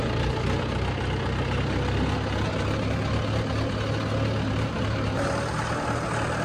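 Tractor's diesel engine running steadily close up, heard from the driver's seat, with water splashing around the wheels as the tractor fords a river channel.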